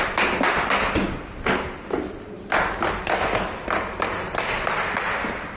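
Footsteps of someone in slippers (chappals) walking quickly down concrete stairs and onto pavement: a string of sharp, irregular slaps, about three a second.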